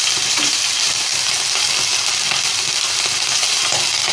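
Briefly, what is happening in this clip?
Pieces of mackerel tuna coated in thick coconut-milk gulai sauce sizzling on a wire grill rack over the fire. It is a steady hiss with scattered pops and crackles.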